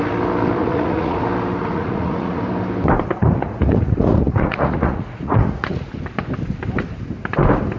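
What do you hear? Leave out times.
Live-fire explosions on a range.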